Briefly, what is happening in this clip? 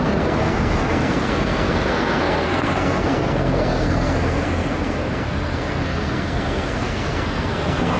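City street traffic: vehicles passing in swells of road noise.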